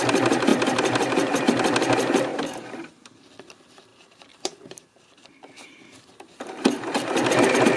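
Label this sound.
sewing machine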